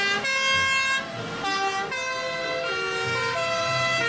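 Two-tone sirens of several fire engines, each switching back and forth between a high and a low note about every half second and overlapping with one another.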